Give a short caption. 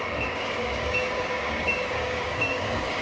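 O scale model diesel locomotive running slowly with a steady hum.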